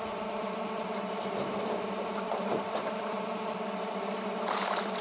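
A steady buzzing hum, with a few faint ticks partway through and a brief clatter near the end.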